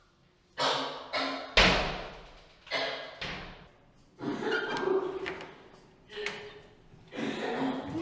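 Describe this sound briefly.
Scattered thuds and knocks, a door being banged among them, with indistinct voices.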